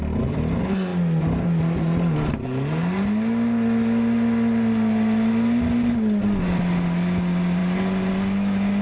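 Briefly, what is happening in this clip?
Turbocharged VW Gol's engine heard from inside the cabin, pulling hard through the gears.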